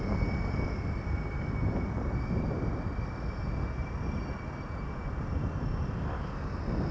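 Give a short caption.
Radio-controlled model helicopter lifting off and flying, its motor and rotor giving a steady high whine that drifts slightly in pitch.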